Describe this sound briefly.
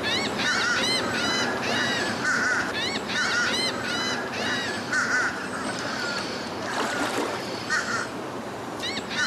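A flock of wading birds calling: many short, repeated calls from several birds overlapping over a light steady hiss.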